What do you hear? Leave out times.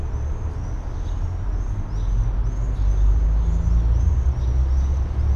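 Tram standing at the platform.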